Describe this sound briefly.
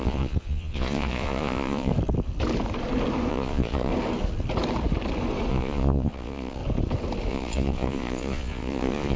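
Mountain bike descending a downhill trail: wind rushing over the microphone, with tyre noise and frequent knocks and rattles from the bike over rough ground.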